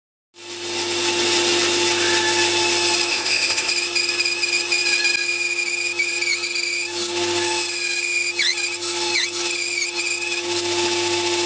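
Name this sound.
bandsaw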